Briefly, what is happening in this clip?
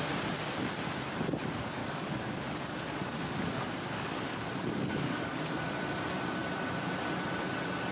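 Motorboat under way: steady wind buffeting on the microphone over the boat's engine and water rushing along the hull.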